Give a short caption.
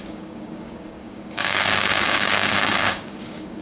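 Electric arc welding on a steel engine oil pickup tube.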